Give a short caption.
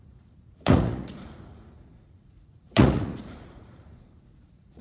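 Green weighted ball slammed against a plywood wall in a wall-slam drill.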